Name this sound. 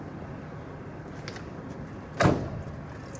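car door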